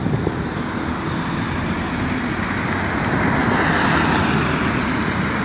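Road traffic on a wide multi-lane junction: cars driving past with tyre and engine noise, swelling as a car passes close about three and a half seconds in.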